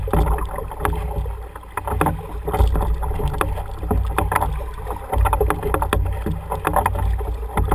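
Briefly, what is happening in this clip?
Several rowers pulling wooden oars in an umiak on calm water: oars dipping and splashing with each stroke, with frequent short knocks, over a steady low rumble.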